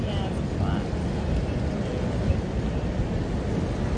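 Steady low rumble of city street traffic, with brief faint snatches of voices near the start.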